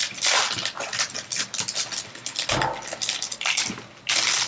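Foil wrapper of a Match Attax trading-card pack crinkling and tearing as it is ripped open by hand, in a string of irregular rustles with a soft thump near the middle.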